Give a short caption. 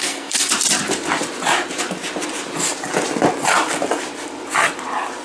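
Small dog's noises while it runs for and mouths a plush toy in a game of fetch.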